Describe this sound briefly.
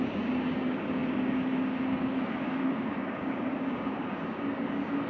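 Jet engines of a FedEx wide-body freighter taxiing at low power: a steady rushing noise with a low hum that slowly rises in pitch and grows a little louder.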